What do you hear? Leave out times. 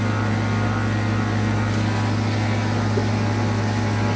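Corded electric dog-grooming clippers running with a steady low buzz while trimming the hair on a dog's head.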